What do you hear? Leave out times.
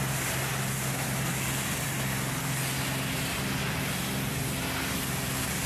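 High-pressure wand of a self-service car wash spraying detergent water onto a car: a steady hiss of spray with a steady low hum underneath.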